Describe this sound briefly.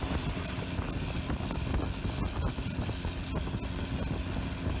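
Modified turbocharged diesel engine of a Thai longtail racing boat running hard at speed, with rushing water and spray from the hull.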